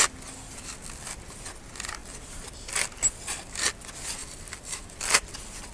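A few short, faint scrapes and light knocks of a wooden formwork frame being handled and shifted against concrete blocks, with one sharper click about two and a half seconds in.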